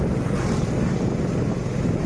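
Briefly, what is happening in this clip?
Motorcycle riding along at a steady speed: a steady engine hum under loud wind rush on the microphone.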